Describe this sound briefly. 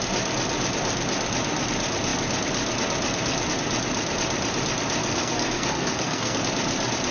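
Multi-needle commercial embroidery machine stitching at speed: a steady, rapid needle chatter.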